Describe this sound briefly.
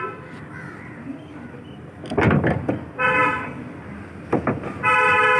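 Automatic roller-type swing gate opener driving a double metal gate open, with scattered sharp knocks and clicks from the gate.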